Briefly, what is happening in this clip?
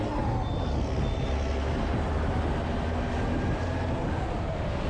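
Boat engines running hard through the surf as the boat is launched off the beach, over a steady rush of water and wind, their pitch rising and falling with the revs.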